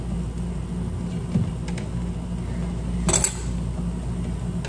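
Knife prying at the tightly sealed lid of a plastic food container: a few small clicks, then a sharp clatter of knife on plastic about three and a half seconds in, over a steady low hum.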